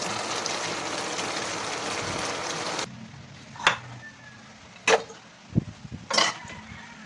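Steady sizzling hiss from a pan of braised chicken feet in black bean sauce, cut off abruptly about two and a half seconds in. After it come four or five separate knocks and clatters as raw chicken feet are dropped into a stainless steel bowl.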